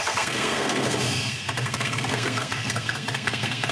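BMW E36 M3 straight-six engine running steadily, just started, with its oil milky from coolant contamination and being flushed by short runs.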